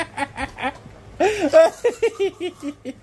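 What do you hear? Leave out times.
People laughing in quick, high-pitched bursts.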